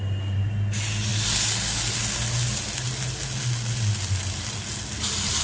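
Ragi (finger millet) paniyaram batter sizzling in the hot, oiled cavities of a paniyaram (appe) pan as it is spooned in. The hiss starts suddenly about half a second in and grows brighter again near the end as more batter goes in, over a low hum.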